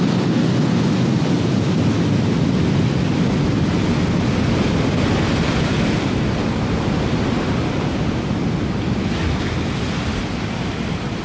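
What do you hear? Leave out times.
Ocean surf breaking and washing up a sandy beach.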